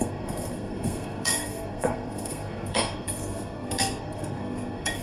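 A spoon stirring grated coconut filling in a glass bowl, clinking against the glass about four times, roughly once a second, with fainter scraping between.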